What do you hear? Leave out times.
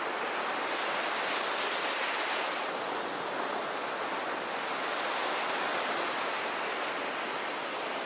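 Surf.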